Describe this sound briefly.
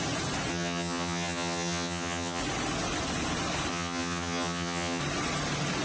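Bell Boeing V-22 Osprey tiltrotor running on the ground, its twin turboshaft engines driving both proprotors in helicopter mode. It gives a steady, loud rush of noise with a low hum underneath that does not change.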